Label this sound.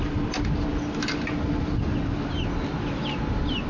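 chicks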